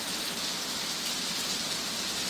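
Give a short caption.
Heavy rain pouring down steadily onto the ground and paving, a dense, even hiss.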